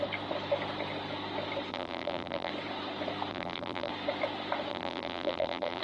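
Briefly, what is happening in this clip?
Water trickling and bubbling steadily in a large display aquarium, with a steady low hum beneath.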